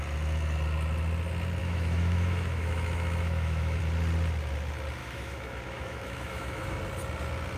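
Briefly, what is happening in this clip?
Diesel engine of an earthmoving machine running and working.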